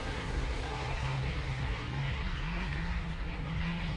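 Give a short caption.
Off-road 4x4's engine pulling steadily at low revs on a muddy trail, heard from inside the cabin.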